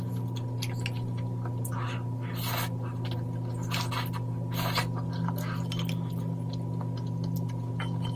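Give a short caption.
Eating spicy instant ramen.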